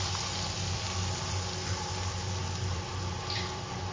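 A steady soft sizzle and hiss from a pot of kadhi on the stove, just topped with a tempering of hot oil, curry leaves and cumin. A low steady hum runs underneath.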